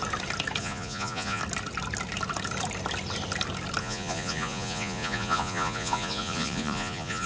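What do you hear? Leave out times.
Steady trickling and dripping of water in a turtle tank, with many small clicks and splashes.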